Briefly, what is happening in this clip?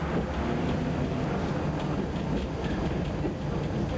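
Tatra T6 tram running at speed, heard from inside the passenger car: a steady, loud rumble of wheels on rail with many light clicks and rattles scattered through it.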